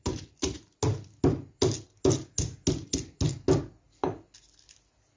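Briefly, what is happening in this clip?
Stone pestle pounding whole spices, star anise among them, in a stone mortar.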